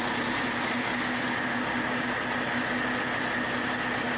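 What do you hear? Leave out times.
2018 Volvo D13M 13-litre inline-six diesel engine running steadily at idle on a test run.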